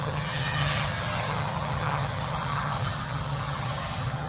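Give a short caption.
FPV quadcopter with 2306 2500kV brushless motors flying, its motors heard at a distance as a hum with a whine that rises and falls with the throttle.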